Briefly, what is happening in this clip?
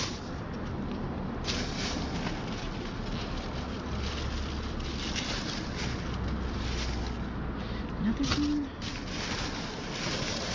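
Plastic trash bags and plastic wrapping rustling and crinkling as they are pulled around and handled close to the microphone.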